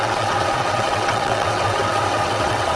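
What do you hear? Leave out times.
Geared-head drill press running in low gear at about 200 RPM, a 1.5-inch twist drill cutting into thick steel plate.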